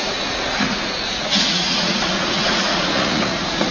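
Automatic double-side bottle labeling machine running: steady motor and conveyor noise with a low hum and a few faint clicks.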